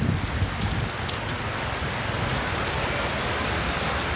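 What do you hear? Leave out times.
Steady rain falling on the street and parked cars, a continuous hiss with a low rumble underneath.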